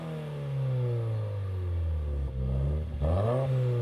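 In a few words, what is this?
car exhaust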